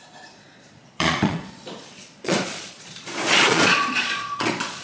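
Caraway ceramic-coated cookware being handled: a pot and lid knocked down onto the stovetop a few times, with a louder clatter about three and a half seconds in and a short ringing note near the end.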